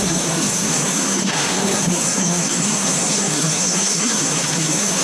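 A steady, faint, high-pitched chorus of insects. A few short high chirps and a single faint click about one and a half seconds in.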